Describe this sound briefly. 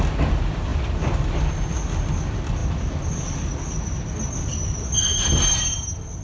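Hankai Tramway streetcar running along the track, heard from inside the driver's cab: a steady low rumble with irregular clacks of the wheels over rail joints.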